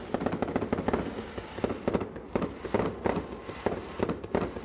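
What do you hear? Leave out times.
Aerial fireworks shells bursting over and over in quick succession, a dense, unbroken run of bangs and crackles.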